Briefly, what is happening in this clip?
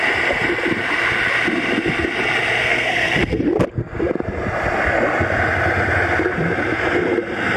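Swimming-pool water heard through a microphone under the surface: a steady muffled rushing and bubbling as a dog dives in after a ball.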